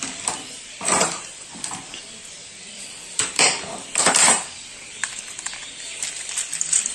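Small clicks and scrapes of a wire being fitted into the screw terminal of a fuse holder on a plastic extension board, with the terminal then worked by hand and screwdriver. A few sharper clicks come about three and a half seconds in.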